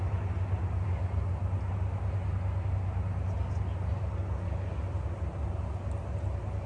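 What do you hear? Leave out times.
Wind buffeting the phone's microphone: a steady low rumble with a faint hiss above it.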